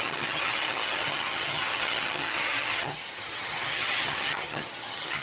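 Numatic Henry vacuum cleaner running with a steady hiss of suction. In the second half come a few short knocks as the hose and wand are handled.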